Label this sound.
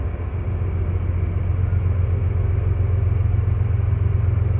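diesel locomotive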